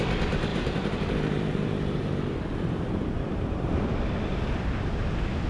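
Enduro dirt bike engine running as it rides across a sand beach, over steady rushing noise. Its engine note stands out more clearly about a second in.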